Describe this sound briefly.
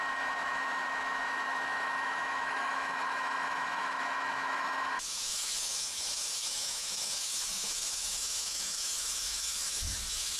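ANI HPS Compact spray gun with a 1.3 tip hissing as it sprays base coat.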